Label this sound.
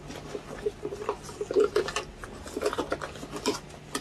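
handbag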